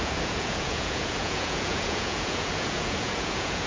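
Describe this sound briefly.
Ocean surf: a steady rush of breaking waves washing onto the beach.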